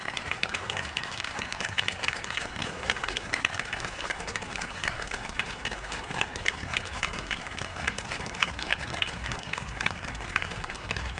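Audience applauding: many hands clapping at once, a dense patter of individual claps.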